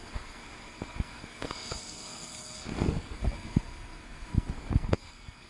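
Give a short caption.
Steady hiss with a faint high whine.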